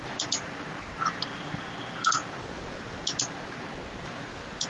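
Four quick double clicks, each pair a split second apart and the pairs spread about a second or more apart, with a couple of fainter ticks between them, over faint steady hiss.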